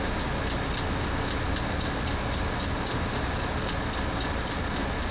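A desktop computer running with a steady hum, with light clicking from its old SATA 2.0 hard drive about four times a second: the drive has failed.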